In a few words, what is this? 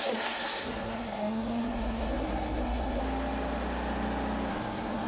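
car engine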